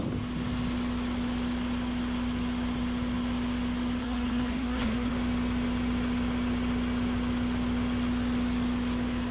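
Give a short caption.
Ariel Atom 2's Honda four-cylinder engine idling steadily at an even pitch.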